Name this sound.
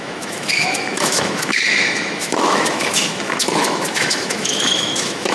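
tennis ball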